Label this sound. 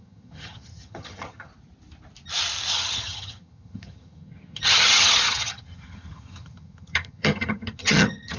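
tools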